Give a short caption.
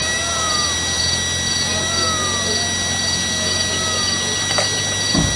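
Night insects, likely crickets, chirping in a steady pulsing high trill.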